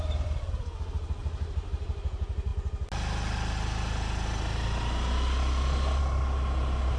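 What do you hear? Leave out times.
A road vehicle on the move: a steady low engine and road rumble with a steady whine above it.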